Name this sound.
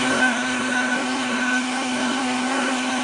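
vacuum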